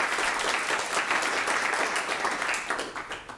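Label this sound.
applause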